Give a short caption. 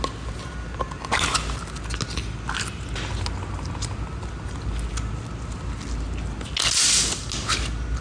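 Close handling sounds of slime play: a plastic slime tub being handled and opened and glitter slime pulled out into a tray.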